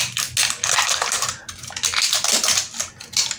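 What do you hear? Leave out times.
Plastic tear-strip 'zipper' being pulled off a LOL Surprise Confetti Pop ball, with its wrapping crinkling.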